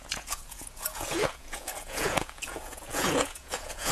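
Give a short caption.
Close-up mouth sounds of a person biting and chewing frozen berries: dense, irregular crisp crunches that keep on without a break.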